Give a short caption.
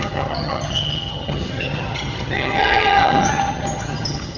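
Pickup basketball game in an echoing gym: sneakers squeaking on the hardwood court, the ball bouncing, and players calling out.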